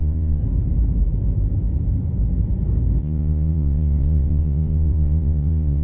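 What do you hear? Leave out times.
Steady low rumble of an Airbus A320-family airliner's jet engines at takeoff thrust, heard from inside the cabin, through the takeoff roll, liftoff and initial climb.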